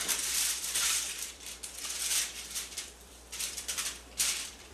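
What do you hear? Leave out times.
Irregular crinkling and rustling of wrapping being handled in a run of short bursts, as chilled pie crust is unwrapped.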